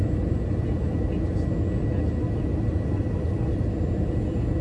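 Steady cabin noise inside an Airbus A321-211 in flight: the even low rumble of its CFM56 engines and the airflow, with a thin steady whine higher up.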